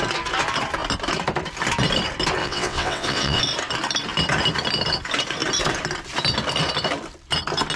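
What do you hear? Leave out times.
Aluminium drink cans and glass bottles clink and clatter against each other as gloved hands rummage through a bag full of them. The clatter goes on almost without a break, with a few short pauses.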